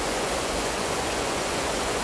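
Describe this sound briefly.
Rocky forest stream rushing steadily over stones, an even, unbroken wash of water.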